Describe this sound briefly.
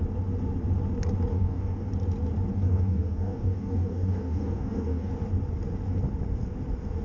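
Steady rumble of wind buffeting the microphone and tyre noise from a bicycle being ridden at speed, with a few short clicks.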